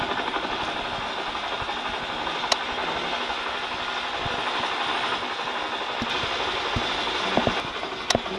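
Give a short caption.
3D-printed plastic pull-toy helicopter rolling across a tile floor, its wheel-driven gears clattering steadily as they spin the rotor.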